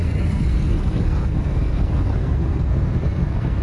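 Loud, steady low rumble inside a moving car: engine and road noise while driving.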